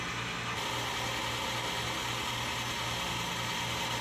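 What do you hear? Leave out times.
Bingsu ice-shaving machine running steadily, shaving a rotating block of ice into fine flakes: a steady motor hum under an even hiss.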